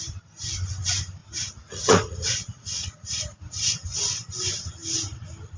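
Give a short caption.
Broom sweeping dirt and gravel ground.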